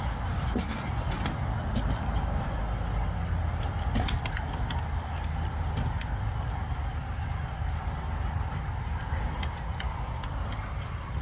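Steady rumble of road traffic, with a few sharp knocks and the rustle of clothing close to the microphone, the loudest knocks about half a second in and again about four seconds in.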